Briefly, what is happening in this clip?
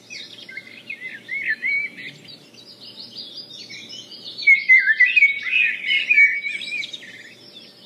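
A songbird singing in bursts of rapid warbling chirps and trills.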